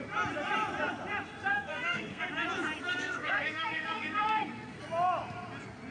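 Several men's voices shouting and calling at once on a football pitch, overlapping in a loose babble that eases off near the end.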